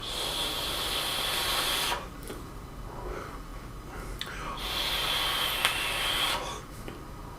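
Two draws on an e-cigarette, each about two seconds of faint, steady airy hiss as air is pulled through the atomizer, with a quieter stretch between them while the vapour is exhaled.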